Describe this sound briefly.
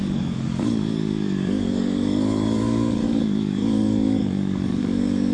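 Pit bike engine running under load on a ride, its revs dropping and climbing back a few times, freshly re-carburetted to an air-fuel ratio of about 14:1.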